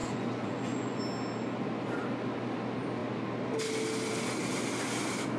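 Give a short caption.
Steady interior noise of a JR Kyushu 813 series electric train car.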